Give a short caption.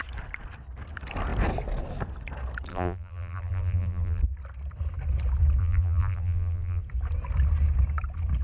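River water sloshing and splashing against a GoPro mounted on a windsurf mast lying in the water, with wind buffeting the microphone in a deep, steady rumble and now and then a louder splash.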